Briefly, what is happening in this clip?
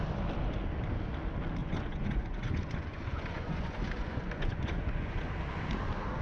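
Steady wind buffeting the microphone of a moving action camera.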